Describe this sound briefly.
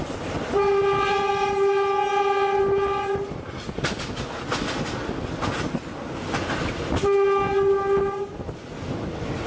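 GE U15C diesel-electric locomotive's horn sounding on one steady note, heard from the cab.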